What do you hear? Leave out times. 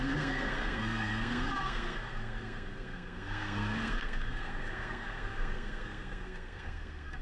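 Yamaha YXZ1000R side-by-side's three-cylinder engine heard from the cab while driving a dirt trail, revving up and dropping back again and again through the gears.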